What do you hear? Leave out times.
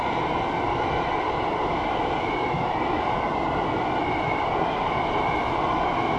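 SMRT C151 metro train heard from inside the car while running between stations: a steady rumble of wheels on the rails with a high whine that wavers slightly in pitch.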